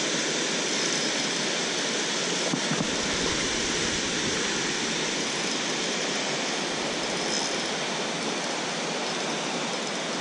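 Steady rushing of water pouring over a low-head dam spillway, with one brief click about three seconds in.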